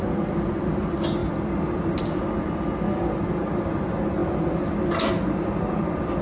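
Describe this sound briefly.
Steady mechanical hum and rumble of airport ramp machinery.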